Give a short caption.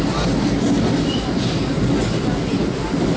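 Steady low rumble and rail noise heard inside a 1982 Comet IIM commuter coach running at speed, with scattered faint clicks from the wheels on the track.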